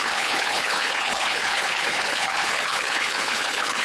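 Studio audience applauding steadily after a contestant guesses the password correctly.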